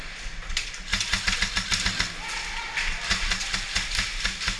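Airsoft rifle fire: rapid, rattling runs of sharp clicks that start about a second in and go on in clusters.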